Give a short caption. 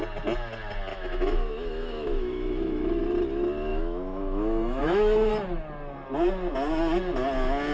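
A 2022 Yamaha YZ65's 65cc two-stroke single-cylinder engine, revving up and backing off as the bike is ridden around a dirt track. The engine pitch rises and falls repeatedly.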